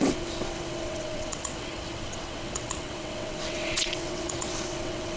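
A few scattered, quiet computer mouse clicks, the sharpest about three and a half seconds in, over a faint steady hum.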